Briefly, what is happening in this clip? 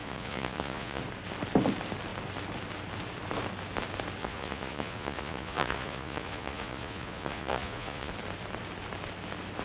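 Hiss and crackle of an old optical film soundtrack over a low steady hum, broken by a few faint knocks.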